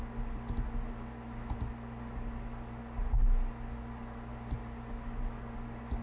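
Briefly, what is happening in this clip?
Steady low electrical hum and room noise from the recording, broken by a few soft low thumps.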